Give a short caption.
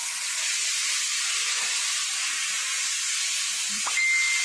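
Pressurised spray hissing in three long bursts that start and stop sharply.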